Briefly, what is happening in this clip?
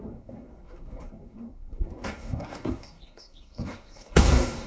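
Cabin door opening with scattered knocks and a few short high squeaks.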